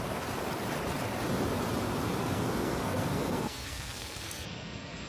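Steady hiss of falling water, like rain or drips pattering onto a pool, turning a little quieter and thinner about two-thirds of the way through.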